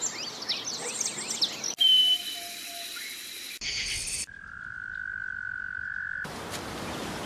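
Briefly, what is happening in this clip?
A quick series of unrelated sound clips joined by hard cuts: first a dense chorus of chirping animal calls.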